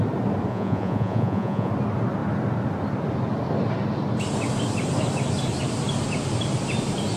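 Steady low outdoor rumble of park ambience, with small birds chirping repeatedly from about halfway through.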